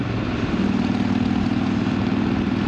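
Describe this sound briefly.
Triumph Scrambler 1200 XC parallel-twin engine running under way, heard over wind and road noise.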